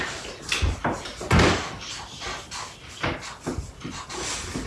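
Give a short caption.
Felt-tip markers scratching in short strokes on paper, mixed with scattered taps and knocks of markers and hands on a wooden table.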